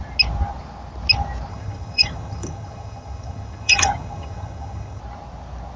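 Camera shutter sound from the DJI GO app on the drone controller's tablet as the Phantom 3 Advanced takes a photo, a short sharp burst at the start. It is followed by three identical short ticks a little under a second apart and one more click about four seconds in, over a faint steady hum.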